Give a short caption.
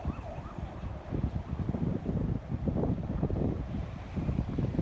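Emergency-vehicle siren in a fast yelp.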